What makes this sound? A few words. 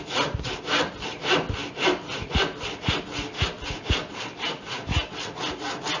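handsaw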